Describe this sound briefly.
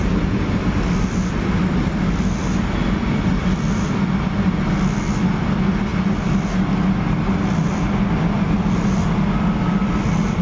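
Train of passenger cars rolling past: a steady rumble of steel wheels on the rails.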